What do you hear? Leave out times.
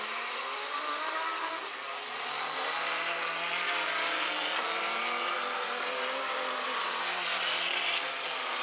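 Several rallycross cars racing on a loose dirt track, their engines revving up and falling back again and again through gear changes and corners, over a hiss of tyres on gravel. The sound swells and fades as the cars come near and pull away.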